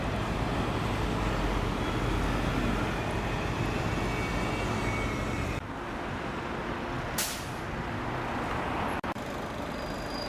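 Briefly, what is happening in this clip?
City-street road traffic, with buses and other heavy vehicles running and passing, their engine note changing abruptly several times.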